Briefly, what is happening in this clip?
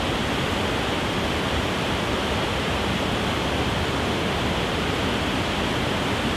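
Waterfall cascading over a series of rock ledges.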